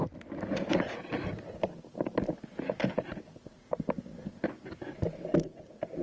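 Irregular sharp knocks and clicks with short rustles: handling noise as the camera is carried and set down. The loudest knock comes near the end.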